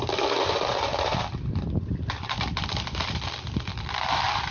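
Milk chocolate M&M's pouring from their bag into a clear plastic container, a dense rattle of hard candy shells hitting plastic and each other. It comes in two pours, a short one and then, after a brief pause, a longer one that swells near the end.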